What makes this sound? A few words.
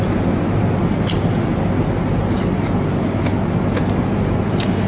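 chewing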